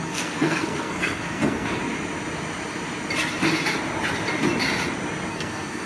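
Mechanical double-action power press running, blanking and deep-drawing stainless steel strip: a steady machine din with repeated metallic clanks of the press strokes and parts, the loudest roughly once a second.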